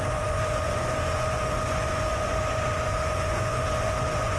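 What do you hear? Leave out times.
FPV racing quadcopter's motors and propellers whining at a steady pitch, heard through the onboard camera's microphone over a heavy rush of wind and vibration.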